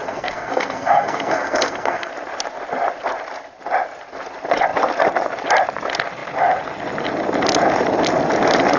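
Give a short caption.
Mountain bike descending a dirt and stony trail: tyres running over dirt and stones, with rattling and clicking from the bike and wind noise on the microphone.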